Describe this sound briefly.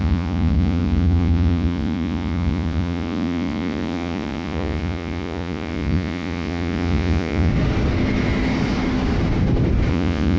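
Embraer E195-E2's Pratt & Whitney geared turbofan engines running at taxi power: a steady jet whine and rumble.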